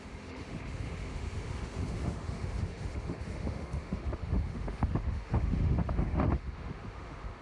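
Wind buffeting a phone's microphone, a rumbling that gusts hardest about five and a half to six and a half seconds in, over light street traffic.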